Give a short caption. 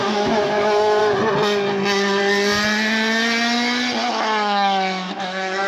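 Open-wheel single-seater race car's engine running hard at high revs as it climbs past.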